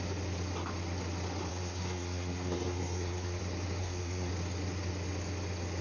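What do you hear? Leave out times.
Diesel engines of Komatsu hydraulic excavators running at a steady speed: a constant low drone.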